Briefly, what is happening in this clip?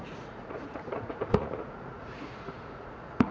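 Aerial fireworks shells bursting.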